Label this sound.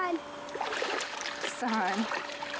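water splash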